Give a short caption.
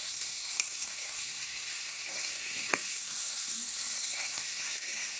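Slices of pork fat frying in a cauldron over a wood fire: a steady sizzle with occasional sharp pops.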